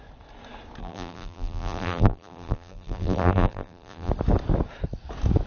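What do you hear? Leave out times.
Trail noise from a full-suspension 29er mountain bike on a dirt singletrack descent: tyres rumbling over the dirt, with many irregular thumps and rattles as the bike hits bumps.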